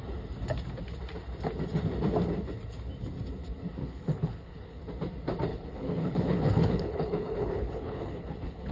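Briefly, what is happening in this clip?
Running noise of a JR West 223 series 2000-subseries trailer car (SaHa 223-2096), heard inside the car.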